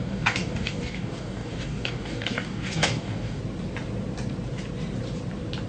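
Small packet of hair mask being handled and squeezed by hand: a few soft, scattered crinkles and clicks over a steady low hum.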